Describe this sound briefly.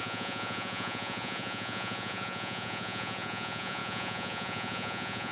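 Band sawmill running as its blade cuts lengthwise through a log: a steady machine drone with an even hiss from the cut.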